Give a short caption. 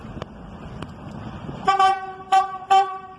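Diesel railcar's horn sounding three short blasts on one note.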